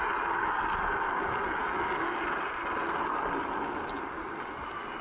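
Wind and tyre noise from a Zero 10X electric scooter rolling over asphalt, a steady rushing hiss with low rumble that slowly fades as the scooter eases off.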